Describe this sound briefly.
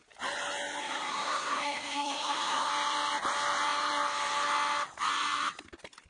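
Heat gun blowing hot air with a steady motor hum, softening a warped 3D-printed plastic pattern so it can be clamped flat.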